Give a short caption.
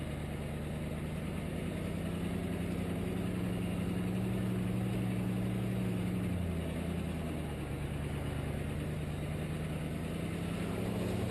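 A Ford F-250's 7.3-litre IDI V8 diesel engine running at low speed as the truck drives off-road, its pitch slowly rising and falling with the throttle, heard close up at the front fender.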